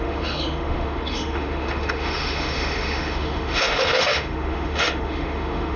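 A drilled plastic bucket of bolts is lifted out of a bucket of acid: the liquid sloshes and splashes as it drains through the holes. The loudest part is a half-second burst of splashing and clatter about three and a half seconds in, as the bucket comes clear, followed by one more knock a second later.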